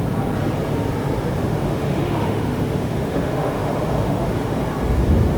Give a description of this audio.
"New Year night in the time of COVID19": soundscape. Chapter CL of Ascolto il tuo cuore, città. I listen to your heart, city, Monday December 28th 2020. Fixed position on an internal terrace at San Salvario district Turin, about seven weeks of new restrictive disposition due to the epidemic of COVID19. Start at 11:46 a.m. end at 00:46 p.m. duration of recording 01:00:00